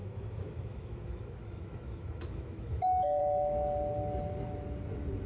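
Two-note chime over a station platform's public-address speakers, a higher note and then a lower one, sounding about two and a half seconds in and ringing out over about two seconds. It is the lead-in to the automated announcement of an approaching train. A low rumble runs underneath throughout.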